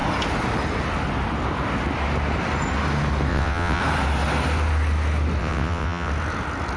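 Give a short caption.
Street traffic noise heard from a moving bicycle.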